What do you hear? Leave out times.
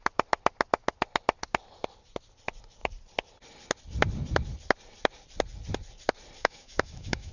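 Hands striking a man's scalp in a head massage.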